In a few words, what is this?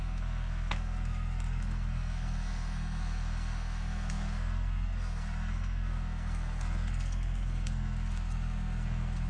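tractor engine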